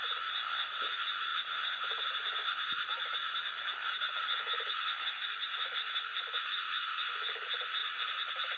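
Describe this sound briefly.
A chorus of many frogs of more than one kind calling together: a dense, continuous high trilling.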